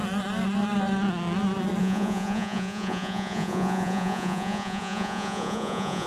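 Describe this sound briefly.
Small 65cc two-stroke motocross bike engines racing, their pitch rising and falling as the riders throttle on and off, with a steady hum underneath.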